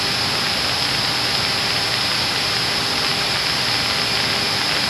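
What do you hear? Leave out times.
Steady in-flight cockpit noise of a C-130 Hercules: an even hiss of its turboprop engines and rushing air, with a few faint steady tones.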